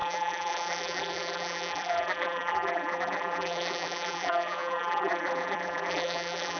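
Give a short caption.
DeWalt biscuit jointer running steadily with a constant whine while cutting biscuit slots in a melamine-faced cabinet panel.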